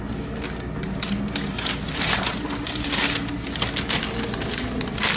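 Thin plastic shopping bag crinkling and rustling in irregular bursts as a kitten walks about wearing it over its back. It starts about half a second in and is busiest around the middle.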